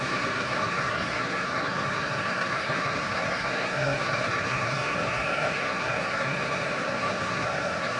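Snowmobile engine running at a steady speed: a high, even whine over a steady rushing noise.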